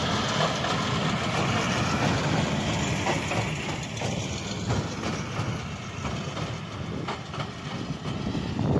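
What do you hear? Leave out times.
John Deere 6215R tractor's six-cylinder diesel engine working under load as it pulls a John Deere 1433 large square baler through the hay, along with the baler's clattering.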